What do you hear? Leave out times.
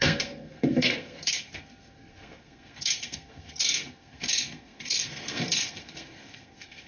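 Irregular groups of sharp knocks and metal clinks from hand tools on a dirt bike's shock linkage: a rubber mallet tapping the linkage bolts to free them, and ratchet wrenches clicking against the bolts.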